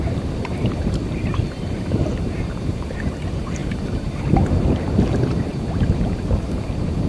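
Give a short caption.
Wind buffeting the microphone: an uneven low rumble that rises and falls in gusts.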